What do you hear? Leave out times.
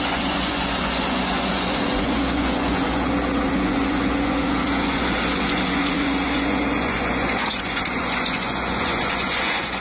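Caterpillar E120B excavator's diesel engine running under hydraulic load through a dig-and-dump cycle, its hum swelling and easing as the arm works. Rough crashing and scraping of rock and soil in the bucket, with dirt spilling into a dump truck bed.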